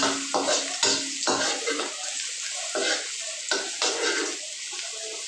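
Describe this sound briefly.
Garlic frying in hot oil in a pan, sizzling steadily while a spatula stirs it with irregular scrapes and clinks against the pan.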